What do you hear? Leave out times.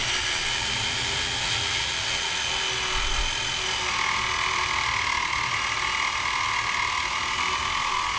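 Corded electric jigsaw running steadily while cutting a handle cutout in a wooden panel, its motor whine wavering a little in pitch as the load changes.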